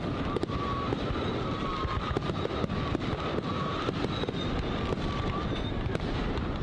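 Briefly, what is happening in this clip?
Fireworks going off in rapid succession, a dense, continuous crackling and popping of aerial bursts.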